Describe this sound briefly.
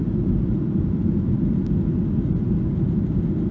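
Steady cabin noise of a Boeing 737-800 in flight during its climb-out: a deep, even rumble from the CFM56-7B engines and the airflow over the fuselage.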